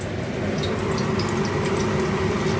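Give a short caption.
Masala-coated fish pieces sizzling in hot oil in a kadai, a steady hiss with many small crackles, over a steady low hum.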